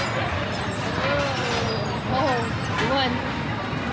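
Background crowd chatter: indistinct voices of several people over a steady low rumble, with a couple of louder drawn-out voice sounds in the middle.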